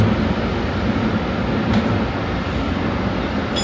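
Tsukuba Express electric train running at speed through an underground tunnel, a steady rumble of wheels on rail with a low thump at the start. A brief high tone sounds near the end.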